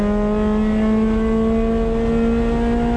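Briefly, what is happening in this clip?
Car engine heard from inside the cabin while driven hard, its pitch climbing slowly under load and jumping or dropping sharply at four gear changes, over a steady low road rumble.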